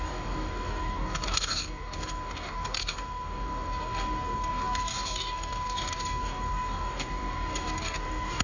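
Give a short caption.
Heavy diesel truck engine running steadily.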